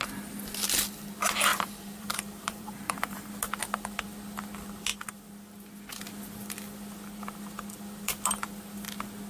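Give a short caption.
Scattered sharp clicks and taps from a small circuit board and hand tools being handled on a plastic cutting mat, about ten clear ones at irregular intervals. A steady low hum runs underneath.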